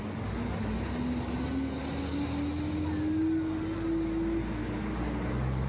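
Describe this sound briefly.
A motor vehicle's engine running loudly.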